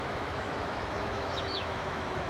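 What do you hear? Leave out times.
A single distant wolf howl.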